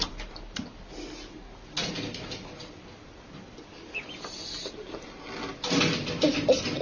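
Young chickens drinking at a plastic bottle waterer: their beaks tap the water dish in scattered light clicks, with a few short bursts of rustling.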